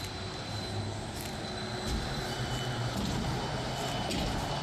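Red articulated electric trolleybus driving past at close range: a steady low running hum with a faint high electric whine that steps down in pitch about halfway through. Two brief louder bumps come near the middle as it passes.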